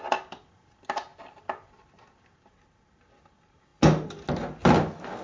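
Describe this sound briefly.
Metal screwdriver tip clicking and scraping against the hard plastic case of a 1978 Speak & Spell as its snap tabs are pushed in, with a quiet pause.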